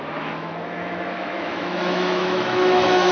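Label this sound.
race car engine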